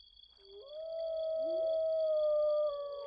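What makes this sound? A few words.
animal call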